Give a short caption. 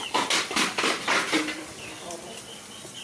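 Chopsticks and a metal spoon clicking and scraping against a ceramic bowl during a noodle meal, in irregular taps throughout. Chickens cluck in the background, with one longer call late on.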